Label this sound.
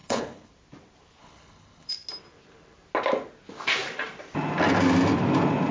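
drill press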